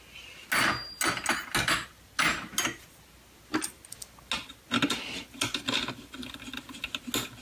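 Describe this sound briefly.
Irregular small metal clicks and clinks of a screw, washers and a steel felling-dog plate being handled and fitted onto a chainsaw body.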